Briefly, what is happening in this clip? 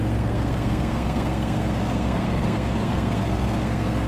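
Lincoln Vantage 400 engine-driven welder-generator's diesel engine running steadily.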